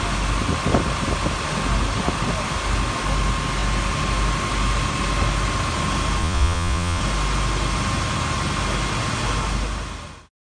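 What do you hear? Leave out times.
Fire engines' engines and pumps running hard to drive their water monitors, with the spray of the jets hissing over it, an uneven low rumble and a steady high whine throughout.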